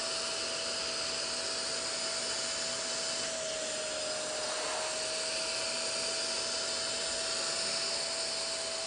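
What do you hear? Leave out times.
Vacuum motor running steadily during wet carpet extraction, sucking up water.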